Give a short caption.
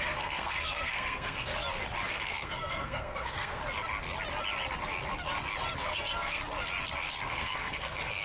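A flock of greater flamingos calling.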